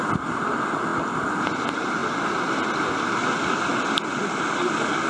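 Steady rushing of whitewater at a river standing wave, an even hiss-like noise of churning water with one faint tick about three and a half seconds in.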